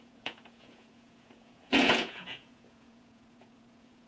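A squeezed novelty noisemaker gives one short, loud, raspy blast about two seconds in, with a softer bit just after. A sharp click comes about half a second in.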